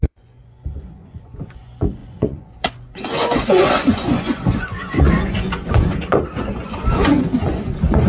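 A few knocks, then about three seconds in a molten-metal eruption and fireball in a steel plant goes off with a loud rushing roar and sharp cracks, while people cry out. It cuts off suddenly near the end.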